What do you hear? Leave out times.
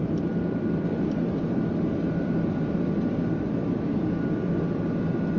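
Airbus A330-300 taxiing, heard from inside the cabin: its jet engines run at low power as a steady hum with a constant whine, holding the same level throughout.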